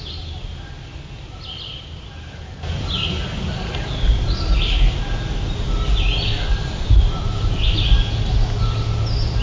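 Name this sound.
songbird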